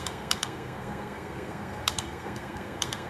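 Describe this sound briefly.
Computer mouse button clicks.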